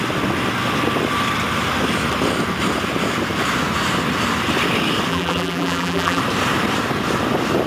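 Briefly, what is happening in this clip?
CSX double-stack intermodal freight train passing close by: a steady rumble of its wheels on the rails.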